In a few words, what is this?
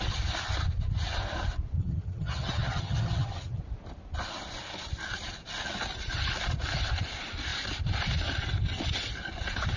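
trowel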